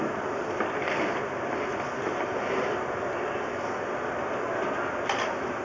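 Steady rushing noise with a few light knocks as a sewer inspection camera is pushed along a 6-inch clay drain pipe, its push cable scraping and bumping inside the pipe.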